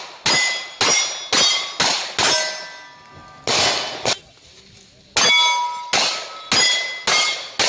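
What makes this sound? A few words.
gunshots on steel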